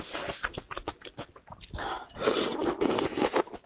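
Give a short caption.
Close-miked eating of skewered mala hot-pot foods (fish balls, tofu): chewing and biting as dense, rapid small wet clicks.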